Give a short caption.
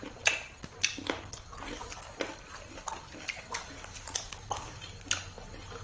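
A person chewing and biting into crisp mango slices: faint, irregular short crunches and clicks.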